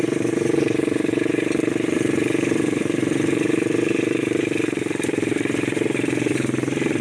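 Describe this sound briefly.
Small ATV's engine running at a steady, even pitch while being ridden.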